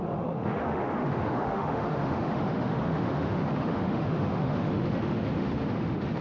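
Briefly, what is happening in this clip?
Rocket engine noise at launch.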